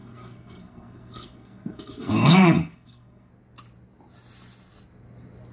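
A man downing a glass of liquor in one go: faint swallowing, then about two seconds in a loud drawn-out 'ahh' that rises and falls in pitch as the drink goes down. A small click follows.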